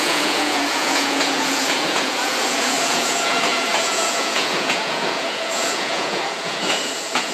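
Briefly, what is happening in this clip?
A Seibu 10000 series "New Red Arrow" limited express train running into the station and slowing to a stop. Its wheels clatter over the rail joints, and a whine falls in pitch as it slows.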